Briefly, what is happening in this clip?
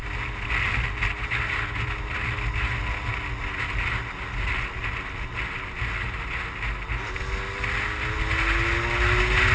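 A 50cc two-stroke manual-gearbox motorbike engine running under way.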